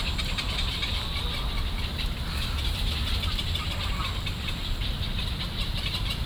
Daan Forest Park, Taipei city - Bird calls
in the Park, Bird calls
Da’an District, Taipei City, Taiwan